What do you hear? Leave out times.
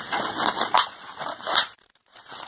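Plastic mailer bag and foam packing wrap crinkling and rustling as they are handled and pulled open, with some tearing as the wrap is cut and peeled.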